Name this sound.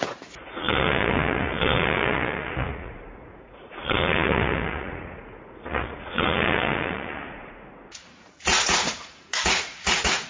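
air rifle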